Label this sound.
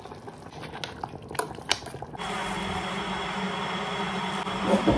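cooking pots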